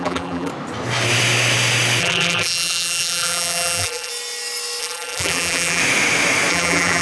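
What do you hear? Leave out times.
Table saw running and ripping an old wooden drawer side along its fence, trimming off the worn, broken part. The cutting comes in several loud stretches, with scattered clicks and knocks between them.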